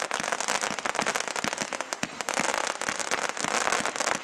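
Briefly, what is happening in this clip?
Fireworks barrage going off: dense, continuous crackling from gold crackle bursts, with scattered louder bangs.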